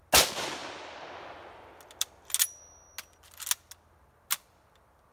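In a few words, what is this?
rifle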